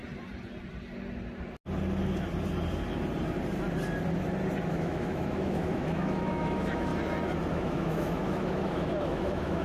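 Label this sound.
train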